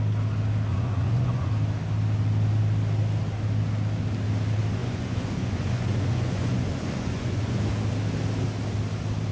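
Cruise ship's machinery giving a steady low hum across the water, with a haze of wind and water noise.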